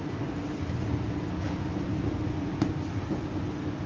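Steady low mechanical hum of bakery machinery running, with a couple of short sharp knocks.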